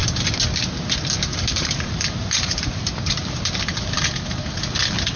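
Crinkling and rustling of a foil hot-chocolate sachet being handled and torn open, with scattered sharp crackles. Under it runs a steady low rumble of wind against the tent.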